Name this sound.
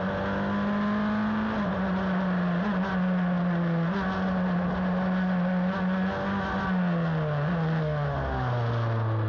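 race car engine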